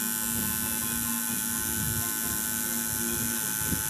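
Electric tattoo machine buzzing steadily with its needle on the skin during tattooing.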